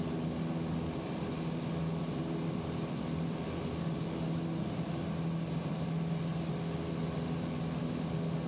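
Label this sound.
aircraft engine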